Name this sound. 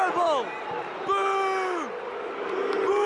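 man shouting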